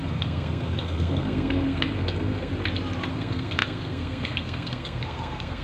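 Corn fritters deep-frying in hot oil in a wok, a steady sizzle full of small crackles as they are turned with a metal slotted spatula.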